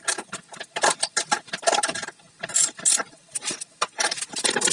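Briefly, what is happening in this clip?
Irregular metallic clicks and rattles of battery cable lugs, terminal hardware and tools being handled while wiring up lead-acid inverter batteries.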